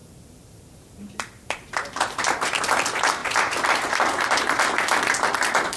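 Audience applauding: a few single claps about a second in, building within a second to steady, dense clapping from many hands.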